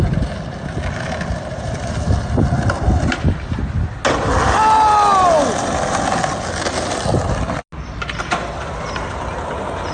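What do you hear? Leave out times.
Skateboard wheels rolling on concrete, with sharp clacks from the board's pops and landings.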